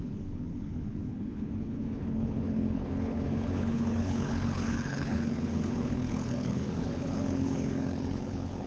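Engines of several winged micro sprint cars racing at high revs, a steady drone that swells about two seconds in as the pack comes by.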